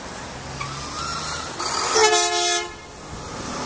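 A horn sounds one short blast, about half a second long, a little after two seconds in, over steady road traffic noise.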